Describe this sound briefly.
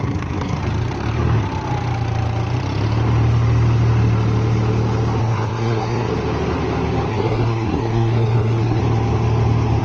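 Diesel tractor engine running steadily while pulling a rotavator through wet paddy-field mud.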